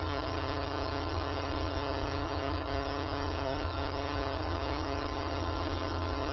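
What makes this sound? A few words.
mains hum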